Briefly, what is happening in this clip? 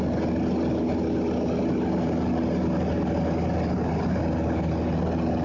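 Small aircraft's engine running steadily, heard from on board: a loud, even hum with several steady low tones.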